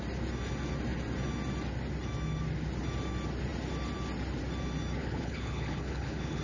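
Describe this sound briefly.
Heavy truck diesel engines running steadily.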